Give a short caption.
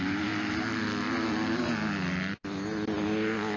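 Off-road motocross bike engines revving hard, the pitch climbing and dropping repeatedly as the riders accelerate, shift and back off through the turns.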